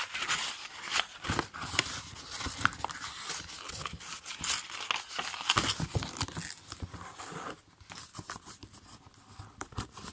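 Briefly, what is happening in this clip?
A sheet of red A5 copy paper being folded and creased by hand: irregular crackling and rustling, with sharp crinkles as the folds are pressed flat.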